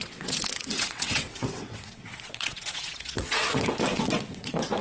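Crinkling of toy packaging being handled, in short irregular crackles, quieter around the middle and picking up again near the end.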